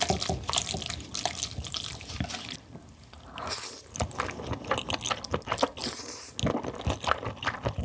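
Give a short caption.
Close-miked wet eating sounds: glass noodles in spicy sauce being slurped up and chewed, with steady irregular sticky smacks and clicks.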